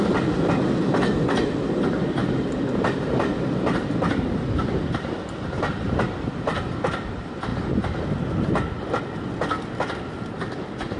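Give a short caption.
Steam train passing close by.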